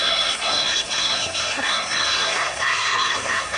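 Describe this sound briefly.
A crowd of high-pitched voices shouting and calling out together without a break, in many overlapping cheers and chants.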